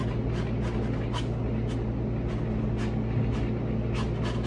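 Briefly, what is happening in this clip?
Window air conditioner running with a steady low hum.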